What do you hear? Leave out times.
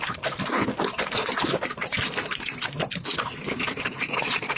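Close-miked eating: a person chewing and crunching food in uneven bursts of crackling bites.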